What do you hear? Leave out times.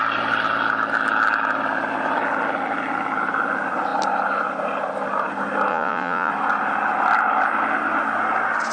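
Supermarine Spitfire piston engines droning as the aircraft fly past.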